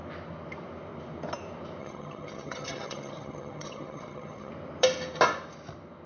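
Wire whisk making light scattered clicks against a mixing bowl of cake batter over a steady background hum, then two loud metal clanks about half a second apart near the end as a round metal cake pan is knocked while being picked up.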